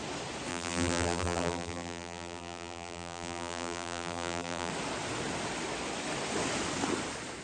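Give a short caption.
Ocean surf washing onto a beach.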